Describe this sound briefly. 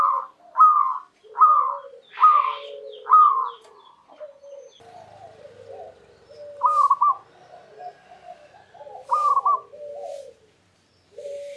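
Zebra dove (perkutut) cooing.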